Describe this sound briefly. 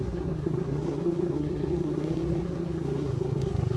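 ATV engine running steadily while riding.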